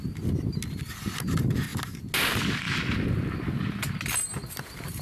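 A single hunting rifle shot about two and a half seconds in, its report fading over about a second. Low rumbling noise and scattered sharp clicks run around it.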